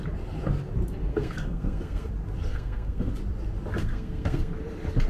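Footsteps on the brick paving of a narrow stone passage: soft taps and scuffs at a walking pace, over a low rumble.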